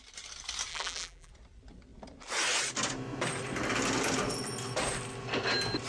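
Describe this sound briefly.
Coins clinking and rattling in a shop cash register drawer, with sharp clicks and short metallic rings.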